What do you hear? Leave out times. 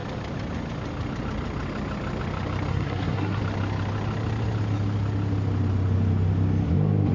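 A procession of Volvo cars driving slowly past, engines running at low revs. Short rev blips come now and then.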